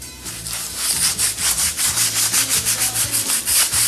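Rapid back-and-forth scrubbing of a dye applicator working orange dye into batik cloth stretched on a wooden frame. The strokes are softer for the first second, then come quick and even at about five a second.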